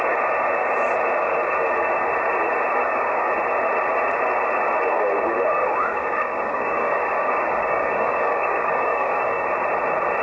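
Shortwave static from a software-defined radio tuned across the 20-metre amateur band in upper sideband: a steady, narrow hiss with nothing above the receive filter. About five seconds in, a brief rising whistle sweeps through as the tuning moves.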